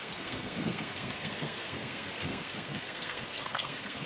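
Steady rain falling, an even hiss with some irregular low rumble underneath.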